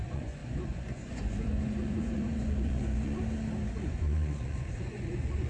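Off-road Jeep engines running with a steady low rumble: the Jeep waiting in line idles while a lifted Jeep ahead crawls over a rock-and-mud obstacle. A steady hum comes in about one and a half seconds in and stops about two and a half seconds later.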